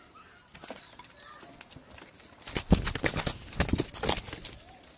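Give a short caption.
A young dove trapped in a wooden cage trap, flapping its wings and knocking against the wooden slats.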